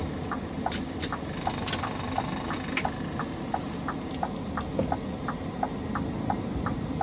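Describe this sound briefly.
Scania G460 truck's 13-litre inline-six diesel running, heard from inside the cab while driving slowly.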